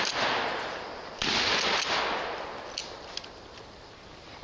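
Gunshots from a competitor's firearm: a few shots in the first two seconds, each trailed by a long rolling echo, then a sharper, quieter crack about three seconds in before it falls quiet.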